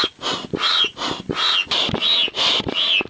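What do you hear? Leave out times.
Foot pump being pressed over and over to inflate an inflatable boat through its hose.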